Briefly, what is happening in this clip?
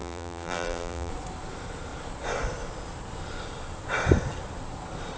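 A person breathing close to the microphone.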